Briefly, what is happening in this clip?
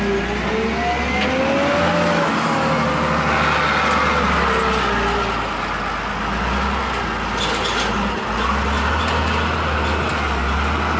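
Caterpillar 950F wheel loader's six-cylinder diesel engine running close up, its revs rising and falling as it works.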